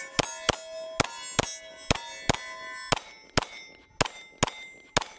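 Glock 9mm pistol firing a steady string of shots, about two a second. Each shot is followed by the ringing clang of a steel plate target being hit.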